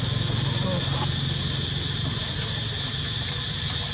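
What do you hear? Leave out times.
Steady, high-pitched chorus of insects in the forest.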